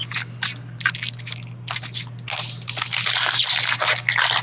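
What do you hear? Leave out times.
Foil packs of Upper Deck hockey cards and their cardboard box being handled: irregular crinkling and rustling.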